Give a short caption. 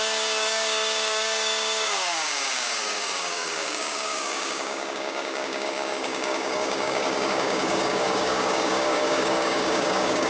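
Husqvarna 141 two-stroke chainsaw running.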